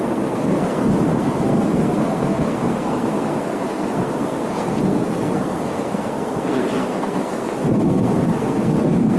Diesel locomotive. Diesel shutdown.
Recorder: Tascam DR-40
Place: Omsk railway station.
Recorded at 2014-05-02.
locomotive, diesel-locomotive, railroad, field-recording, trains, rail, railway